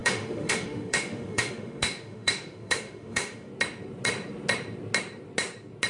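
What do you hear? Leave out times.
Hand hammer striking a red-hot Damascus steel blade on an anvil to forge in the bevels.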